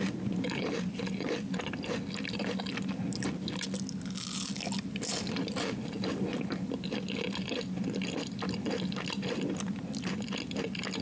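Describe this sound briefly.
Close-miked chewing of a Jamaican beef patty, its flaky pastry crust crunching and crackling.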